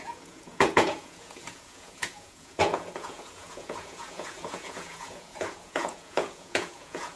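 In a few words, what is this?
stirring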